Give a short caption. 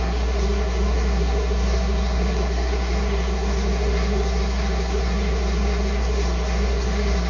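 Steady electrical mains hum and buzz with a hiss of static: a strong low drone with many steady overtones above it.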